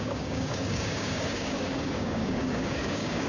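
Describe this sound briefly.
Double-stack intermodal freight train passing close by: a steady rolling rumble of the container cars, with the steel wheels knocking irregularly over rail joints.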